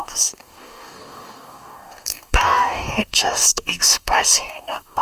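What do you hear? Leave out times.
Inaudible ASMR whispering close to the microphone, spoken into a small open box cupped against the mouth, with many sharp mouth clicks between the syllables.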